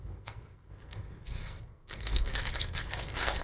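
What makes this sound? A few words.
card pack wrapper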